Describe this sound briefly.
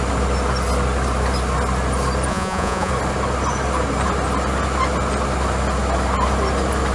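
Small crawler bulldozer's diesel engine running steadily as it pushes and spreads gravel, with a constant low hum and noise that does not change in level.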